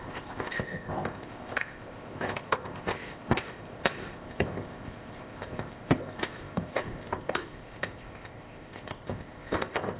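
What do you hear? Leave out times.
Lower front plastic panel of a washing machine being pushed and knocked back into place: irregular clicks and knocks of plastic on the machine's metal front as the panel is worked onto its mounting tabs.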